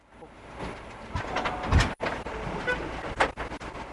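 A car's engine running as it waits at a metal compound gate, with knocks as the gate is swung open, a low thump about two seconds in and a sharper knock about three and a half seconds in.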